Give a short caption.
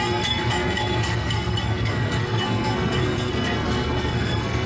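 GE BB36-7 diesel-electric locomotives pulling a loaded freight train past, their engines running heavily with a deep steady rumble and a steady high whine.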